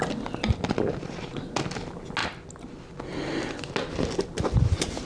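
Thin plastic water bottle crinkling in the hand, with scattered small clicks and crackles as its cap is screwed back on.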